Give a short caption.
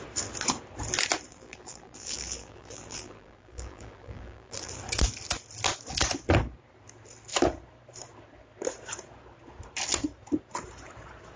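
Packing tape being slit and torn off a cardboard shipping box in short, irregular bursts with brief pauses. Cardboard flaps and bubble wrap rustle as the box is opened.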